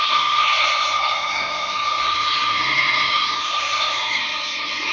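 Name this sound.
hair clippers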